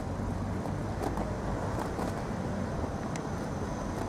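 Handlebar-mounted camera on a moving bicycle clattering and rattling as the bike rolls over the street surface, a continuous low rumble broken by scattered knocks.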